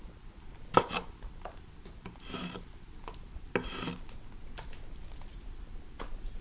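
A steel finishing trowel scraping and smoothing through wet self-levelling underlayment, in a few short strokes roughly a second and a half apart.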